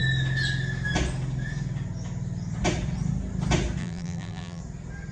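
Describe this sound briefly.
Roosters crowing in the background.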